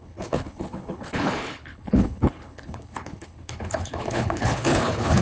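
Hands on a cardboard shipping box, scratching, tapping and picking at the packing tape in a run of small clicks and rustles, with a single thump about two seconds in.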